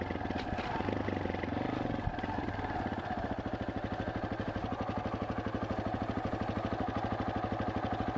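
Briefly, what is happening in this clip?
Yamaha Serow single-cylinder four-stroke trail bike running, heard from the rider's helmet.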